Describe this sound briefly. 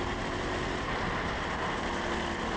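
Go-kart engine running hard on track, its pitch climbing slowly as it pulls and dropping back several times as it slows for corners, over steady wind and road rumble on the low-mounted onboard camera.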